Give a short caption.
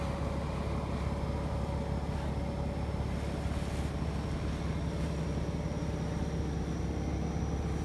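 Fishing boat engine running steadily at speed under way, a deep even drone, with water rushing past the hull and wind on the microphone.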